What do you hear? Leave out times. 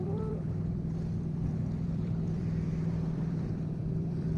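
Steady low drone of a motorboat engine running out on the lake, with wind buffeting the microphone.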